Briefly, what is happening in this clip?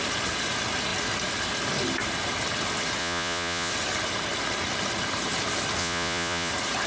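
Shredded salted fish sizzling steadily in oil and water in a metal pan.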